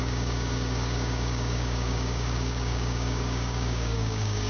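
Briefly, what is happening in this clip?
12,000 lb Hyster LP-gas cushion-tire forklift engine running steadily, its engine speed dipping and recovering several times.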